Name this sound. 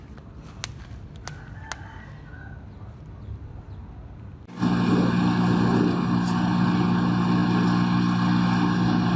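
chopper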